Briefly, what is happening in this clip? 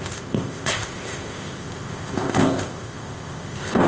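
Aerosol spray-paint cans hissing in spurts.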